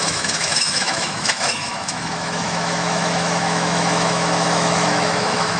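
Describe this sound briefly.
New Holland 8360 tractor running under load, driving a Bomford reach-arm flail hedge cutter.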